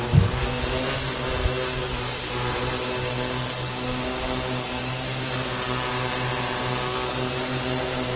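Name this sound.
quadcopter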